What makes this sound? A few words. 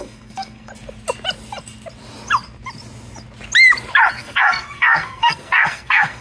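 puppy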